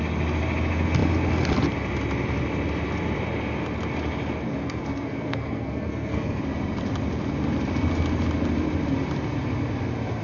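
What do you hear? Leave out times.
Diesel engine of a 2003 MCI D4500 coach, a Detroit Diesel Series 60, running under way as heard from on board.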